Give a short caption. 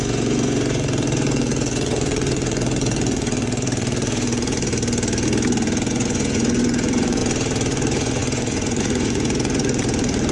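ATV engine running under way.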